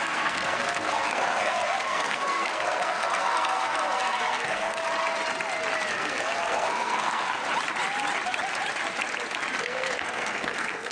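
Studio audience applauding, with many voices laughing and whooping over the clapping for about ten seconds, thinning near the end.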